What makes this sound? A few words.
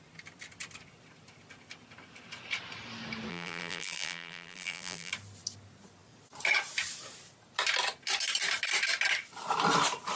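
ratcheting wrench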